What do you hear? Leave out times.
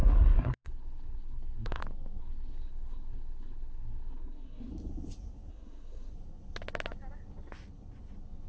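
Low road and engine rumble inside a moving vehicle in city traffic.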